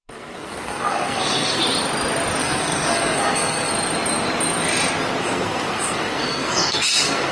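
Birds chirping and calling over a soft steady hiss and a thin high steady tone, fading in after a moment of silence. About six and a half seconds in, one loud call sweeps steeply downward and stands out above the rest.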